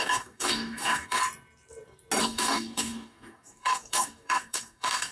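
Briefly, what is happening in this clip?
Metal spatula scraping and clanking against a steel kadai in about a dozen uneven strokes, the pan ringing after each, as mustard seeds, cumin and curry leaves are stirred in oil for tempering.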